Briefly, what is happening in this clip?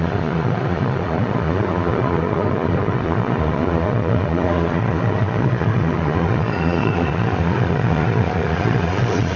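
Trenord TSR double-deck electric trains in an underground station: one pulls out and the next comes in, with a steady rumble throughout.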